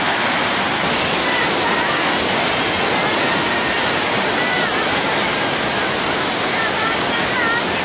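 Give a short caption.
Steady rushing noise, with faint, short, high-pitched calls over it now and then.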